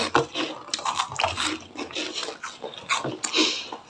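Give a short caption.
Several people crunching and chewing cheese balls, with many short, irregular crunches overlapping.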